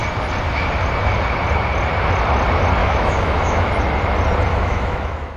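Jet engines of a Boeing 747 airliner during its landing rollout: a steady rushing roar with a deep rumble and a thin steady whine. It cuts off abruptly near the end.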